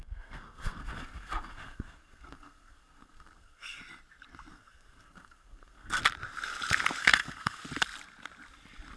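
Lake water sloshing and lapping around a camera held at the surface, with a louder stretch of splashing about five and a half seconds in.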